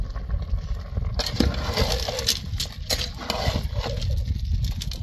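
Metal ladle stirring a steel pot of stew, with irregular clinks and scrapes against the pot starting about one and a half seconds in, over a low steady rumble.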